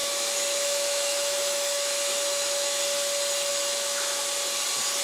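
Electric motor running at a steady speed, giving a constant whine over an airy hiss.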